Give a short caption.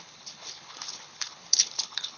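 Eating rice by hand from a stainless steel plate: a steady run of small, irregular wet clicks from chewing and from fingers gathering curry-mixed rice on the plate.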